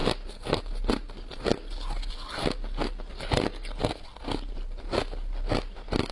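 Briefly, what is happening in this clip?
Crushed ice being chewed close to the microphone.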